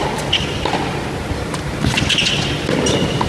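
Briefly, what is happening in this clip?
Tennis rally on an indoor hard court.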